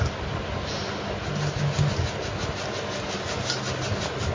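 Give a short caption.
Mango being grated on a handheld metal grater into a steel bowl: runs of quick rhythmic rasping strokes with short pauses, over a steady low hum.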